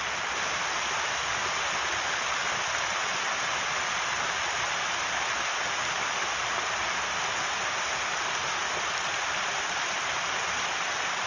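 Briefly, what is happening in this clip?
Ornamental fountain: dozens of thin arcing water jets splashing steadily into a shallow basin.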